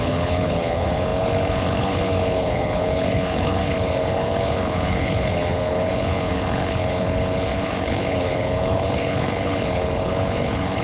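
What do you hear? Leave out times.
Engine-powered brush cutter running steadily while cutting grass, its engine note wavering slightly up and down.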